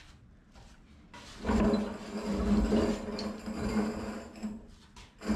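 Engine hoist loaded with a cast-iron Chevy 283 V8 block being rolled across a concrete floor: its casters rumble with a steady hum and the metal clinks now and then. It starts about one and a half seconds in, stops briefly near the end, then starts again.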